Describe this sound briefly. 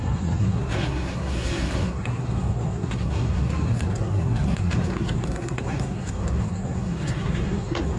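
Night outdoor ambience: insects chirring in a steady high-pitched pulse over a low steady rumble, with a few sharp taps and clicks now and then.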